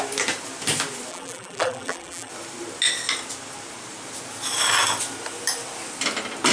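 Crockery and utensils clinking and knocking: a handful of sharp knocks, two of them, about two and a half and four and a half seconds in, ringing briefly like a plate or metal utensil struck.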